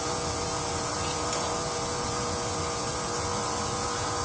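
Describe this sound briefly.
A steady electrical hum of several even tones.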